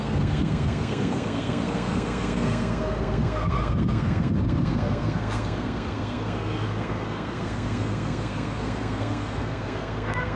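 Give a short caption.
Building-site background noise.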